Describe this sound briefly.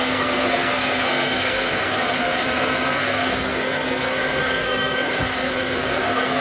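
Handheld hair dryer running steadily: a constant rush of blown air with a steady hum underneath.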